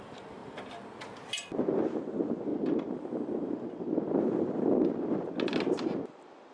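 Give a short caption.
Aluminium extension ladder clicking and clanking as someone climbs it up through a roof hatch.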